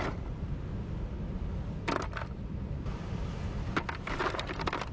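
Mussel shells clicking and clattering against each other as they are handled, in short bursts near the start, around two seconds in, and a longer run about four to five seconds in, over a steady low rumble.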